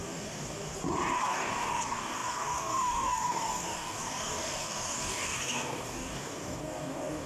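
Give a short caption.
Linde E50 electric forklift driving and turning.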